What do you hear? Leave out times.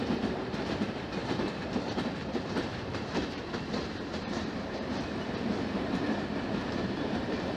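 A long trackwork spoil train of open wagons rolling past close by: a steady rumble of wheels on rail, with constant rapid clicking as the bogies pass over the rail joints.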